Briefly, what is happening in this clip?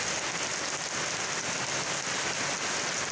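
Steady rain pouring onto a wet asphalt road.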